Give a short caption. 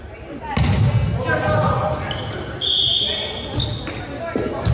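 Indoor volleyball rally: sharp hits of hands and forearms on the ball, about four in all, with sneakers squeaking in short high chirps on the hardwood floor and players calling out, everything echoing in the large gym.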